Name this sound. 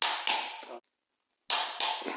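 torque wrench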